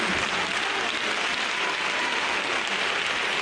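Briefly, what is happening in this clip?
Audience applauding steadily, a dense even clatter of many hands.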